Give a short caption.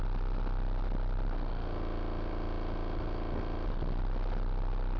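Sundown Audio SA-12 12-inch subwoofer playing a very deep bass track, centred around 28 Hz by the owner's estimate, on about 1000 watts.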